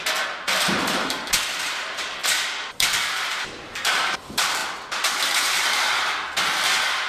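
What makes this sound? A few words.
metal beams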